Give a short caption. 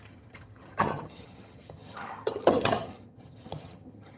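Wooden rolling pin rolling pie dough on a wooden board, with irregular knocks and clatters of kitchen handling.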